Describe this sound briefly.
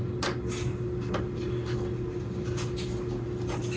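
Slot screwdriver turning the screw on the rear locking collar of a South Bend Model 9A lathe spindle: scattered small clicks and scrapes at irregular intervals as the collar is locked in place.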